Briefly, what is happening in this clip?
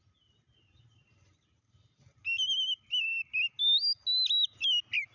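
Oriental magpie-robin singing.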